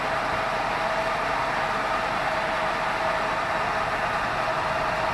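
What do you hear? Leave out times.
Large sawmill band saw running steadily as a meranti log on the carriage is sawn, giving a constant mechanical hum and hiss with no break.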